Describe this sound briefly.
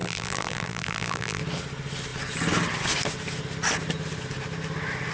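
Coolster 125cc ATV's single-cylinder four-stroke engine idling steadily across the yard, with footsteps on gravel and a few sharp clicks and knocks.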